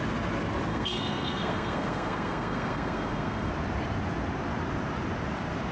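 Steady road traffic noise, slowly fading, with a brief high-pitched squeak about a second in.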